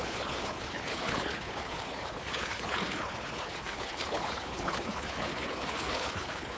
Gushan District, Kaohsiung - The waves move
Sound of the waves, Beach
Zoom H2n MS+XY
Kaohsiung City, Taiwan, 22 November 2016, 14:31